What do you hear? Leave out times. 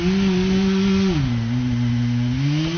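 Chainsaw cutting into a standing tree, the engine revving up, holding at full speed and dropping back several times.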